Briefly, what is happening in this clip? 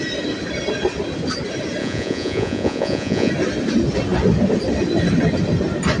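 Freight train of tank cars and covered hoppers rolling past close by: a steady rumble of steel wheels on rail, with faint high wheel squeal and an occasional sharp click.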